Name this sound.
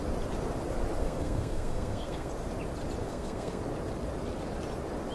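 wind and bird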